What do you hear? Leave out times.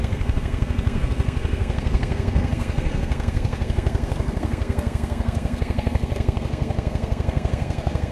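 An engine running steadily with a fast, even throb.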